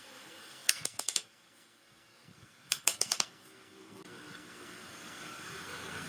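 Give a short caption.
Bursts of quick hammer blows on wood, a claw hammer tapping chair parts together to seat the mortise-and-tenon joints of a wooden chair frame, several fast strikes to each burst with pauses between.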